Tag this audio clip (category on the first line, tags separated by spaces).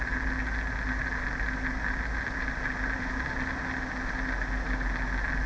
Soundscapes > Nature
phenological-recording field-recording data-to-sound soundscape alice-holt-forest Dendrophone modified-soundscape sound-installation artistic-intervention nature natural-soundscape raspberry-pi weather-data